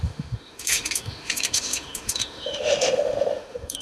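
Light clicks and taps of a plastic craft-paint bottle being handled, then a soft squishy sputter from about three seconds in as pink paint is squeezed from the bottle into a coffee can.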